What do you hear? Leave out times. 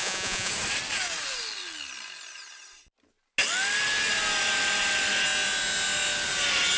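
A bench drill press runs steadily while drilling a metal tube.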